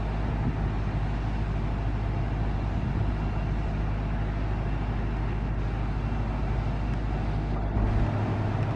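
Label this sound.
jet airliner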